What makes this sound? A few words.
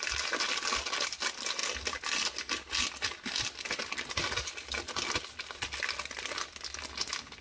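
candy wrapper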